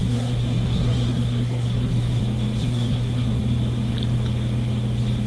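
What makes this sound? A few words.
hum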